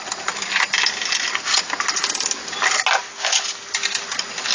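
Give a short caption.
Small screws being undone with a screwdriver on a metal avionics chassis: scattered light metallic clicks and rattles.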